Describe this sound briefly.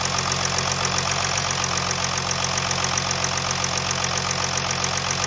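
Jeep Grand Cherokee CRD's 3.0-litre V6 turbodiesel idling steadily at about 900 rpm, shortly after a cool-weather start.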